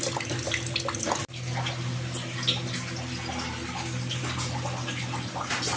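Water running and dripping, with small splashes and clicks, over a steady low hum. The sound breaks off for an instant just under one and a half seconds in and then carries on the same.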